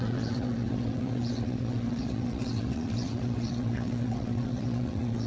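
Steady low electrical hum, with faint short high squeaks repeating about twice a second.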